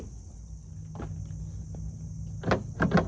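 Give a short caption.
Steady high-pitched chirring of insects in the background.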